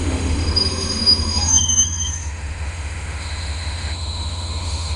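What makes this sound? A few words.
train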